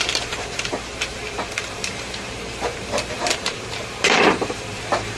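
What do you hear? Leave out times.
A few knife knocks on a wooden chopping board and light handling clatter.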